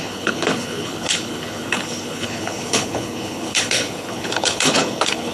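Irregular sharp clicks and clacks of small hard objects being handled, about a dozen spread unevenly, with a denser run about two-thirds of the way through.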